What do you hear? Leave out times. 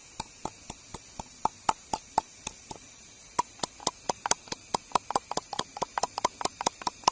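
Wooden pestle pounding garlic, shallots and chili in a wooden mortar.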